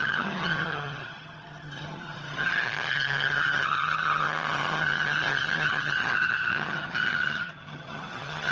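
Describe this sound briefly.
Car engines revving up and down over and over, with long high-pitched tyre squeals as wrecked cars spin on tarmac.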